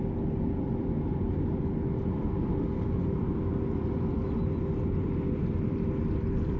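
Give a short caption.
A steady, low mechanical drone with a constant hum that does not change throughout.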